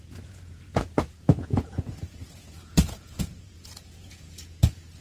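A series of sharp, irregular knocks and clicks, about seven, followed near the end by a short harsh scrape, the loudest sound.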